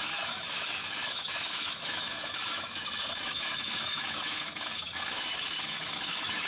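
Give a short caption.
Chain hoist rattling steadily, with scraping and clicking, as an engine hanging from it is lowered into place.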